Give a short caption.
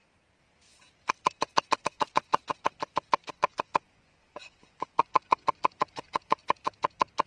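Cleaver slicing garlic cloves on a round wooden chopping block.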